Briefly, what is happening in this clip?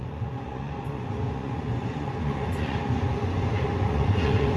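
Freight train passing.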